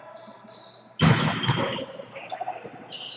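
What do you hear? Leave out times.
Volleyball rally in a sports hall.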